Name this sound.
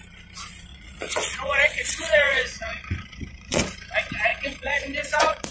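reversing alarm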